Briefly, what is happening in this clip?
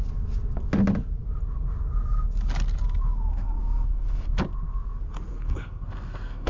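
Several knocks and clunks of gear being handled in and around a pickup truck, over a steady low rumble.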